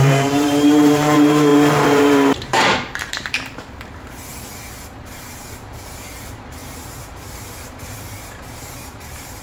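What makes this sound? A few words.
motor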